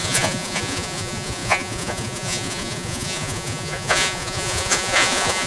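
A few irregular light clicks and taps of small engine parts being handled: a reed cage and its gasket being lined up against a two-stroke cylinder's intake port, the loudest tap near the end.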